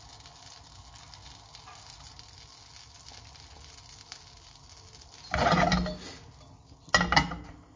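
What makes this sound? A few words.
frying pan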